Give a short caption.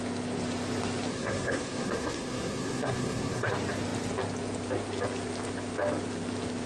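Sliced onions and cumin seeds frying in oil in a pan: a steady sizzle with scattered sharp pops and crackles.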